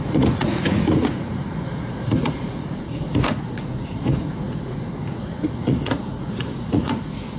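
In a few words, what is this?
gear shifter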